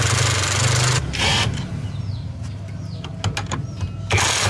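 Impact wrench rattling in bursts on the bolts of a rear-axle differential housing: a long burst at the start, a short one after about a second and a half, scattered clicks, then another long burst near the end.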